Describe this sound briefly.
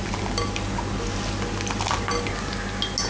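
Blueberries swished and lifted by hand from a glass bowl of water into a stainless-steel mesh strainer: light sloshing and dripping water with a few small clinks of metal and glass.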